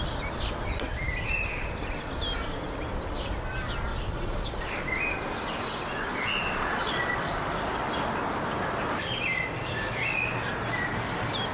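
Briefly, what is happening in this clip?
Small birds chirping on and off over a steady outdoor background.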